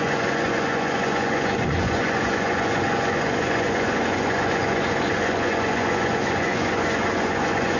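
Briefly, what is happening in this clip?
A machine motor running steadily, a constant hum with no change in pitch.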